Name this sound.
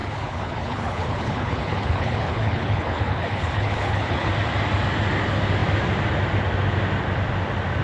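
traffic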